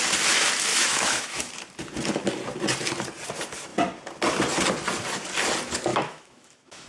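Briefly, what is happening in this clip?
Hard plastic rain gauge parts being handled, giving scattered light knocks and clacks.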